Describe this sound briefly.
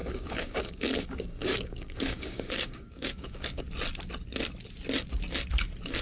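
Close-miked eating sounds: wet chewing and mouth clicks from a mouthful of rice and spicy stir-fried beef, along with fingers scraping and squishing rice and chilli sauce on the plate.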